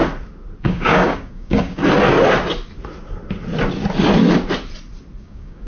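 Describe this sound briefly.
Tools being worked across a large sheet of paper clamped to a wooden board.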